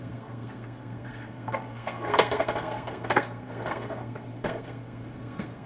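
Colouring supplies being handled on a table: a cluster of clicks, taps and rustling about two to three and a half seconds in, then a couple of single clicks, over a steady low hum.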